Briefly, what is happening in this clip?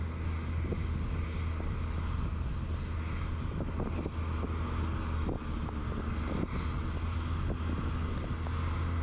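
Ventrac 4500Z tractor's diesel engine running steadily, driving a KX480 snowblower, with wind noise on the microphone.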